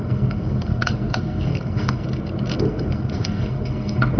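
Screwdriver working a terminal screw on a plastic light fixture base as the neutral wire is tightened down: a few sharp clicks about a second in, then a louder knock near the end. A steady low hum runs underneath.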